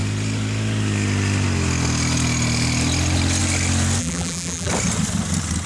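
Polaris Big Boss ATV engine running as the quad drives up, its steady note turning rougher and choppier about four seconds in.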